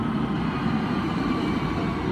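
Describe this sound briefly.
R160B New York subway train running, a steady rumble with the electric propulsion's whine on several tones above it. The tones slide slowly lower as the train slows.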